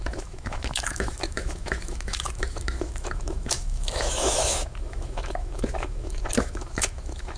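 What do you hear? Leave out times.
A person eating rice and curry by hand close to the microphone.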